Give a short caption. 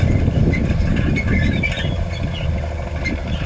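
John Deere 7820 tractor's diesel engine running steadily under load while it pulls a disc harrow through stubble, with the rattle and scrape of the discs working the soil.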